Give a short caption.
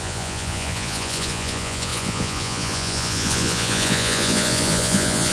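Pool water feature spilling water into a swimming pool.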